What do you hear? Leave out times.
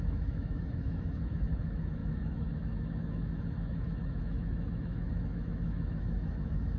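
Car interior road noise.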